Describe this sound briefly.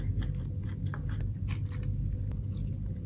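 A person chewing and biting food close to the microphone: soft wet mouth sounds and small clicks of eating braised pork and rice from a bowl with chopsticks, over a steady low hum.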